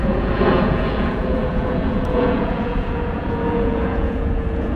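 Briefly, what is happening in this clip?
Jet airliner passing low overhead.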